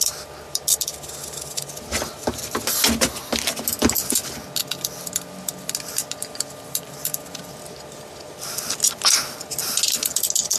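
Allen key and small metal screws clicking and rattling against a 3D-printed plastic CNC plate as the parts are screwed together. The clicks come irregularly, with a busier clatter about eight and a half seconds in.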